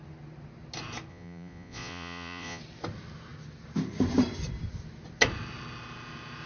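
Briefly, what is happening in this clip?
Electrical buzz from a faulty relay in the wood boiler control, cutting in and out with sharp clicks.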